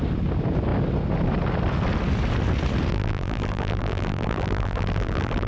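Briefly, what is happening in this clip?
Wind rushing over the microphone of a motorcycle ridden at moderate road speed, with the engine and tyres running underneath. It is a steady, loud, mostly low rumble with no clear changes.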